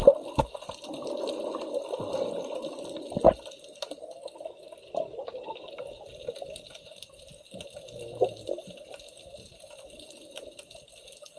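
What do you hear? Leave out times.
Sea water sloshing and splashing around an action camera at the water's surface, coming in uneven surges with scattered sharp clicks.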